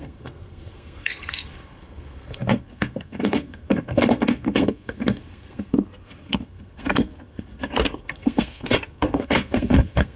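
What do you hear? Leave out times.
A screwdriver backs out the screws of a scooter's plastic air filter housing, and the cover is worked loose and lifted off. The sound is irregular clicks, clinks and knocks of small metal screws and hard plastic, coming in clusters with short pauses between them.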